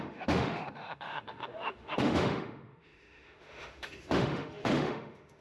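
Gunshots from other lanes of an indoor range: several loud single reports, irregularly spaced with fainter ones between, each ringing on in the room's echo.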